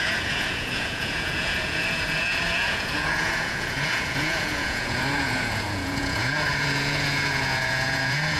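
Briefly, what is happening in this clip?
Snowmobile engine running at low throttle.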